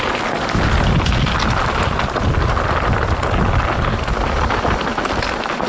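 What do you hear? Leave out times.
Mountain bike riding a dirt trail at speed: wind buffeting the microphone over steady tyre noise, with many sharp clicks and rattles.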